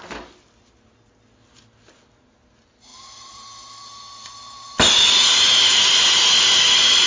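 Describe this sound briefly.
An acetylene torch.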